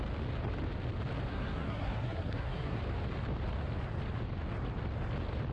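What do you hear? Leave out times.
Steady rush of wind over the microphone on a Yamaha XMAX 250 maxi scooter cruising along, with the scooter's engine and tyre noise underneath.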